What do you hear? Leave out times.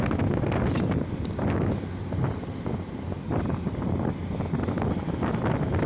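Hitachi ZAXIS 870 demolition excavator breaking down a concrete wall: its diesel engine running under irregular cracks, crunches and clatter of falling concrete rubble, with wind buffeting the microphone.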